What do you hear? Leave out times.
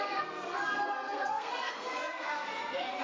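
Many children's voices chattering and calling out over one another, steady throughout, in a large hall with a hard floor.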